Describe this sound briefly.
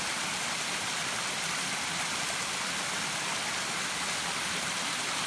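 A small woodland stream rushing over rocks, a steady, even rush of water.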